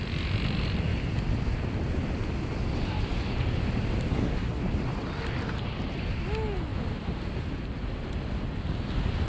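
Paramotor in flight: heavy wind rushing over the microphone, with the backpack engine and propeller running steadily underneath. A brief rising-and-falling tone sounds once about six seconds in.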